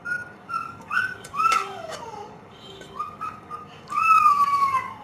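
Whistled calls: several short chirping notes that rise and fall, then a louder, longer whistle about three and a half seconds in that slides down in pitch.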